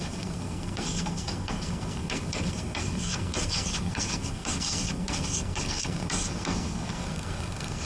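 Chalk writing on a blackboard: a run of short, sharp taps and scratches at an irregular pace, a few a second, as letters are written.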